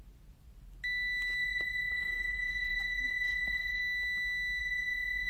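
LOMVUM DM6S multimeter's continuity beeper sounding a steady high-pitched tone. It starts about a second in, when the shorted probe tips read 0 ohms and show continuity.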